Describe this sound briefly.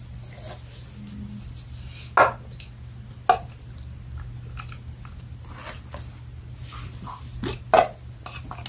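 Scattered knocks and taps of kitchen handling: raw chicken pieces and chopped ingredients dropped into a plastic food processor bowl, with dishes knocking against it.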